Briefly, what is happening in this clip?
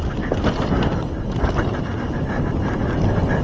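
A YT Tues downhill mountain bike ridden fast down a rough, loose dirt trail: wind buffeting the camera microphone over the constant rattle and clatter of the bike and tyres on the bumpy ground.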